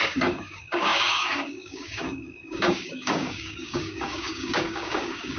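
Cloth rubbing and wiping over a wooden kitchen shelf, with a few sharp knocks as the hand and items bump the shelf.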